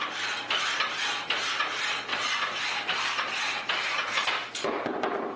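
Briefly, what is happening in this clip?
Motor-driven power hacksaw cutting through a steel train knuckle pin: the blade rasps back and forth in a steady rhythm over the motor's low hum.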